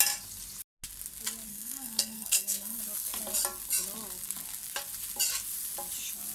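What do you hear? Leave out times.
Fried rice with chopped hot dog and egg sizzling in a stainless steel pan, under irregular scrapes and clinks of a metal spoon stirring and tossing it against the pan.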